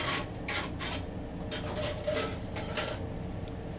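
Kitchen clatter: a run of sharp knocks and clinks of utensils and takeout containers over about three seconds, then fewer, over a steady hum.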